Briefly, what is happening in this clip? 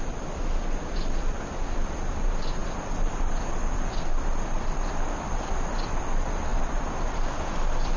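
Outdoor field ambience.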